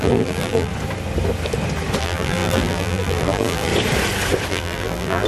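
Jeep Wrangler JL engine running low and steady as it crawls up rock ledges, with a few scattered knocks from the tires on rock and wind buffeting the microphone.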